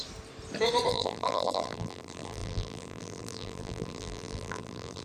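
A goat bleating twice in quick succession about a second in, two short calls.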